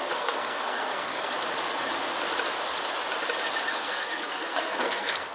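G-scale model train of many cars rolling along garden track, with a steady high-pitched whine over the running noise that cuts off near the end.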